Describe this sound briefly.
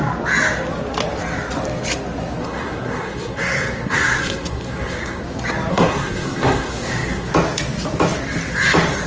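Crows cawing again and again, with sharp knocks of a large knife chopping through tuna on a wooden block.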